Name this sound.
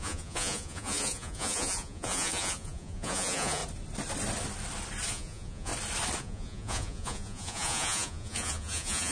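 rug washing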